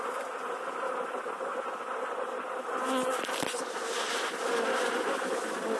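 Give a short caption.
A honeybee swarm buzzing: a steady, dense hum of thousands of bees that swells now and then.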